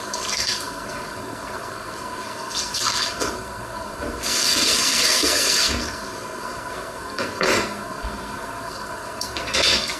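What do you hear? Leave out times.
Dishes and cutlery washed by hand in a stainless-steel sink: scattered clinks and clatters, several of them sharp.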